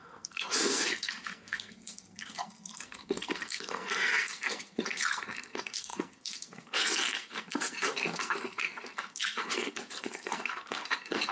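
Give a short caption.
Close-miked eating sounds: wet chewing and slurping of pork-bone soup and radish kimchi, in irregular bursts.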